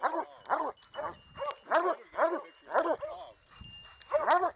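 Plott hounds barking treed, a fast run of loud, ringing barks about two a second, more than one dog: the chop of hounds holding a bear up a tree.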